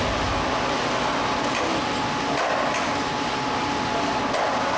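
Steady workshop machinery noise with a thin whine through the middle, broken by several sharp clanks and knocks as an electric chain hoist's lifting chains and a hanging timber flitch are handled.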